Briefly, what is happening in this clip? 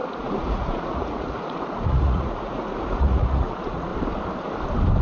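Steady rush of river water.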